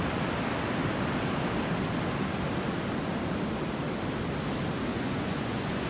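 Steady rushing wash of ocean surf, even and unbroken, with no single wave standing out.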